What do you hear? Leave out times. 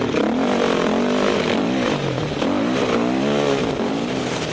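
Four-stroke dirt bike engine ridden hard along a dirt trail, revving up and dropping off again and again as the throttle is worked and gears change.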